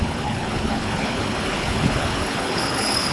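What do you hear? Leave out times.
EN57 electric multiple unit running past on the station track, wheels squealing.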